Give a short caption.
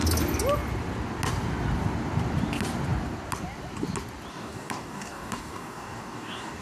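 A basketball dribbled on a hard outdoor court.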